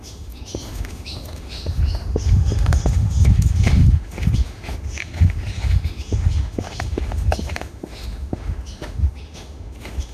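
Footsteps and dogs' paws going down timber-edged steps on a dirt bush track, with irregular light knocks and a low rumble. Short high bird chirps repeat through the first half.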